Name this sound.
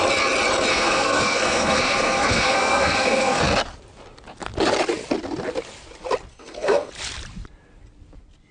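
ice auger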